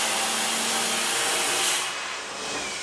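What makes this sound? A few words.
angle grinder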